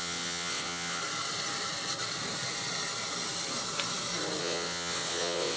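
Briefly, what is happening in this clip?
Motorized toy train engine running along wooden track.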